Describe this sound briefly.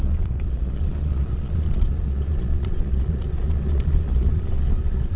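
Steady low engine and road rumble heard inside a Chevrolet Camaro's cabin while it drives, with a faint wavering hum and a few sharp clicks.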